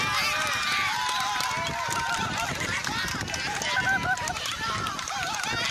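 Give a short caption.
A crowd of onlookers calling out and talking over one another, many voices at once with no single voice standing out, over a constant low rumble.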